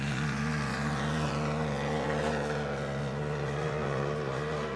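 Engine and propeller of a scale PZL Wilga RC tow plane running steadily at towing power as it pulls a glider up, a constant droning note.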